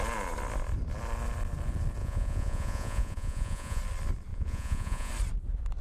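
Skil cordless drill whirring as it bores into a rain gutter. It runs for about four seconds, stops, then runs again twice briefly. Wind rumbles on the microphone throughout.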